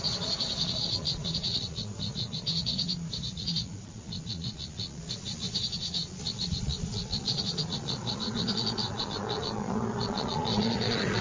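Rapid trains of high-pitched pulsed chirps from calling frogs or insects in the field, each train about a second long with short breaks between, over a steady low hum.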